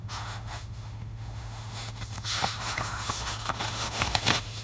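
Paper rustling as a picture book's page is turned, a soft crinkling swish with a few small crackles, building about halfway through and dying away near the end.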